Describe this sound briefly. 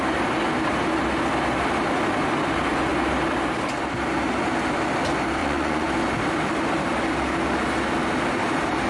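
Steady cabin noise inside a Boeing 757-300 at cruise altitude: the even rush of airflow and engines, with a low hum running through it.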